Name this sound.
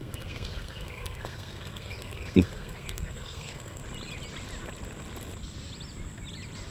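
boiling curry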